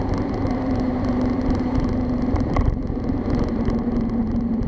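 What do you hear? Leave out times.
A motor vehicle's engine running while driving along a road, its note rising and falling with speed, over a steady rumble of road and wind noise.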